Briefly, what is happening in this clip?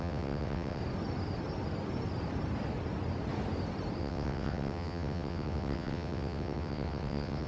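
Steady outdoor background rumble and hiss with no distinct events, and a faint, high, wavering whine through the first two-thirds.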